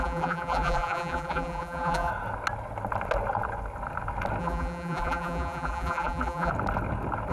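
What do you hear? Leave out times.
Mountain bike riding fast down a rough dirt trail: a continuous rattle and rumble of the bike over the ground, with frequent sharp knocks and clicks throughout.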